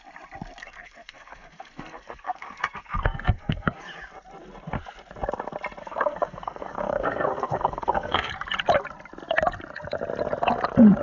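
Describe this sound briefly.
Underwater sound through a GoPro housing as a freediver swims.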